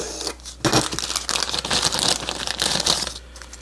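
Thin plastic parts packet crinkling and tearing as it is slit open and handled, with one sharper crackle about a second in; the rustling stops about three and a half seconds in.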